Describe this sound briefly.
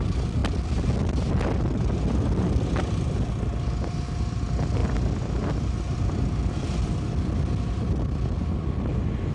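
Steady rumble of a vehicle driving along a road, with wind buffeting the microphone.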